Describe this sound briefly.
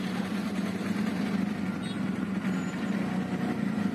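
Auto-rickshaw engine idling steadily, heard from inside the open passenger cabin, with the hum of surrounding traffic in a jam.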